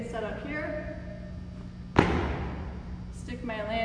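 One loud thud about two seconds in: both feet landing a standing broad jump on a rubber gym floor mat, with a short echo in the large room.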